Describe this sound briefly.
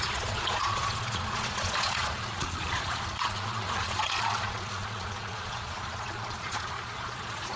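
Water trickling and running through the mouth of a culvert being cleared of a beaver-dam clog, with scattered sharp splashes and knocks as a wooden-handled tool and boots work the debris in the water.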